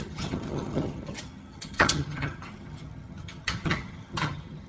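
Wooden louvered wardrobe doors being opened and handled: a few short knocks and clatters, the loudest about one and a half seconds in.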